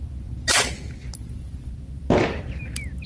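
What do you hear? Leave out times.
9mm HK VP9 pistol shots: three reports.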